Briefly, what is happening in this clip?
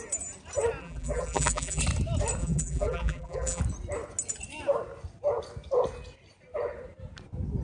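A dog barking over and over.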